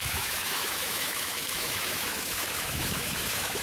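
A steady, even rushing hiss, like running water, that sets in and cuts off abruptly.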